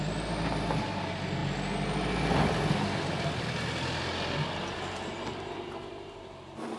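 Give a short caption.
Mercedes GLC SUV driving over a loose dirt trail.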